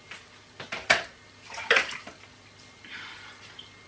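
Utensils being handled off to the side: a handful of sharp knocks and clatters in quick succession, the loudest just after a second in, then a brief soft rush near the end.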